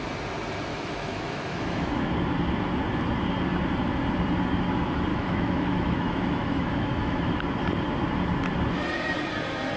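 Steady low machinery rumble and hum, louder from about two seconds in. Near the end it gives way to a slightly rising whine from a Panama Canal electric towing locomotive climbing the lock incline.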